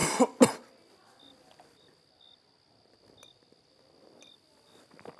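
A man gives two short, harsh vocal bursts, then faint, steady cricket chirping in the quiet that follows.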